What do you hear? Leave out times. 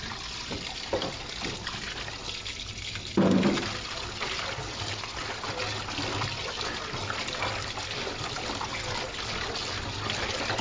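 Running water and the wet sloshing of raw pig intestines and offal being washed by gloved hands in a stainless-steel sink.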